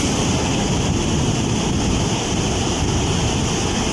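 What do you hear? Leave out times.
Heavy sea surf breaking and churning over shoreline rocks.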